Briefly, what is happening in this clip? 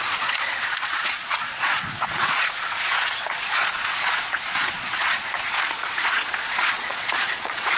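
Footsteps of a person walking on wet dirt ground.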